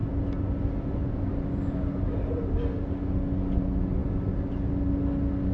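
A motor running steadily: a constant low rumble with an even droning hum, and a few faint ticks over it.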